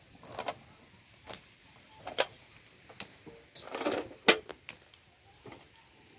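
Wood fire crackling in a mud chulha with crab claws roasting in the embers: irregular pops and a few sharp cracks, the loudest about two and a half and four and a half seconds in.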